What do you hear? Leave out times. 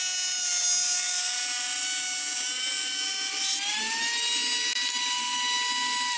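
Mini grinder (handheld rotary tool) with a small cutting disc whining at high speed as it cuts a circle in a PVC sheet.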